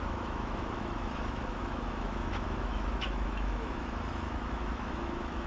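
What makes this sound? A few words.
train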